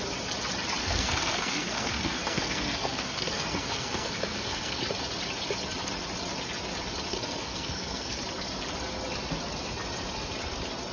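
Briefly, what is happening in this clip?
Large pot of biryani rice cooking in meat broth at a hard, foaming boil over a gas burner: a steady bubbling, rushing noise.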